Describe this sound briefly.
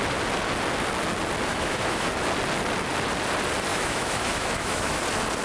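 Steady, loud rush of a quadcopter drone's spinning propellers and the wind over its onboard camera's microphone.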